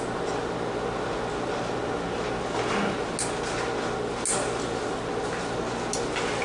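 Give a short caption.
Fingernails being cut with a nail clipper.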